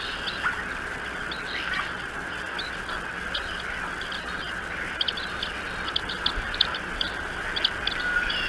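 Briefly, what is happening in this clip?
Birds chirping.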